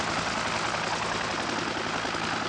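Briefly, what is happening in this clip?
UH-1 Huey helicopter running on the ground, its two-blade main rotor turning at speed. The blades make a steady, rapid chop over the engine's hum.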